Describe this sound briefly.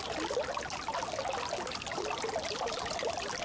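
A brook babbling steadily: a continuous trickle of running water full of small, quick bubbling notes.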